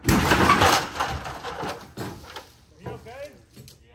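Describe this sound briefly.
A tractor engine runs low and steady.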